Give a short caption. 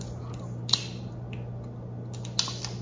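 Cooked crab shell cracking and snapping as meat is worked out of the legs by hand and with a metal crab pick.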